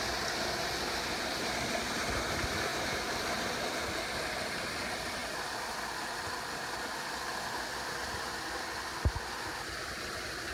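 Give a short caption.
Rainwater rushing steadily into a grated surface drain, with a few brief low knocks.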